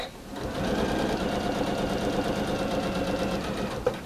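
Janome sewing machine stitching a seam at a steady, even speed, starting up about half a second in after a couple of short clicks.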